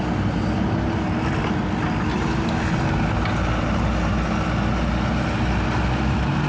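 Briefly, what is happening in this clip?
Heavy diesel engines running steadily: a JCB backhoe loader working soil, with loaded tipper trucks moving off.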